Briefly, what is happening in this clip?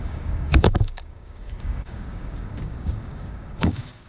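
Axe chopping into a downed log lying on snow, bucking it through with a V-notch.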